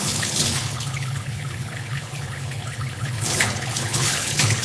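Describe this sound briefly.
Tap water running into a stainless steel sink and splashing off a young chimpanzee sitting under the stream.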